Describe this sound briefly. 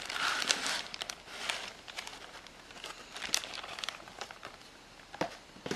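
A small cardboard toy box handled with scattered sharp clicks and taps.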